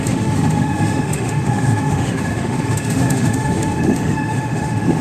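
Ride noise of a moving vehicle on a country road: a steady low rumble and rattle, with a faint steady whine held throughout.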